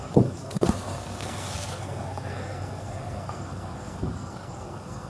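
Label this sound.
insect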